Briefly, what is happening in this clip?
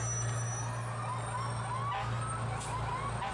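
Several fire truck sirens sounding at once, wailing up and down and overlapping, with some giving short rising whoops, over the steady low running of the trucks' engines.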